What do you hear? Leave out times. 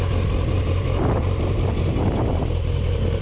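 2008 Kawasaki ZX-10R's inline-four engine idling steadily.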